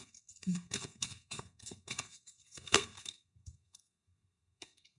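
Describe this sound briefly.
Tarot cards being shuffled by hand.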